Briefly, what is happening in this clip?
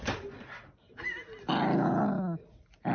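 Small white fluffy dog growling in play while a hand wrestles with it, in about five short growls with brief pauses between.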